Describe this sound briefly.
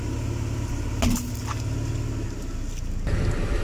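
Car engine running at low speed while the car rolls slowly.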